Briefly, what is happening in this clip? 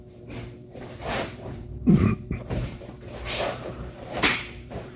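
Martial arts uniform swishing and snapping with fast strikes and blocks, and feet stepping and turning on the floor, as a form is performed at full speed. Short sharp strokes come irregularly.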